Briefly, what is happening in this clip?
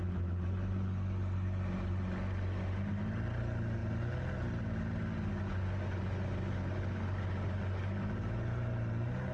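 Car engine idling steadily, with a couple of short blips of revs.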